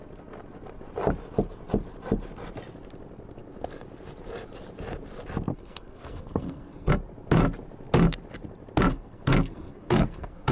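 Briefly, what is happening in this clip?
Knife chopping on a wooden cutting board.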